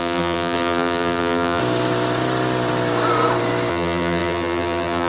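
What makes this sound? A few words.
model engine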